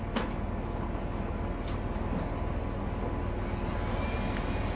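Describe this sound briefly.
A crane's engine running steadily while it takes up the weight of a ship's yard.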